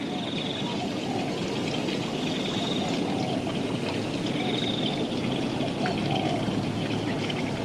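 Steady patter and trickle of rainwater, with a few faint high chirps over it.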